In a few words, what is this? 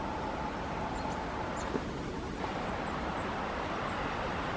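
wind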